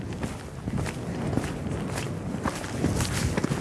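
A pony's hooves cantering on a sand arena surface: a run of dull, rhythmic hoofbeats.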